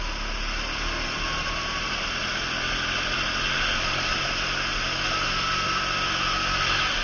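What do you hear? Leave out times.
Electric go-kart's motor whining as it laps, its pitch dipping through the corners and climbing again on the straights, over a steady hiss of tyre and air noise.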